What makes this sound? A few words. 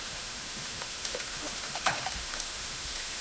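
creek water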